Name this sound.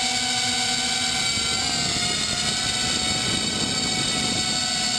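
quadcopter drone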